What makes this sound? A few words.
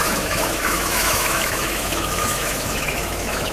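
water pouring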